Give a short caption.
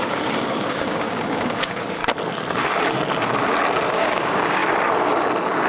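Skateboard wheels rolling on rough asphalt, a steady gritty roar, broken by a few sharp wooden clacks of the board popping and landing.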